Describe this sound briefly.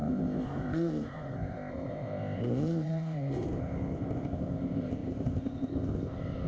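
Motorcycle engine running while being ridden, its revs rising and falling.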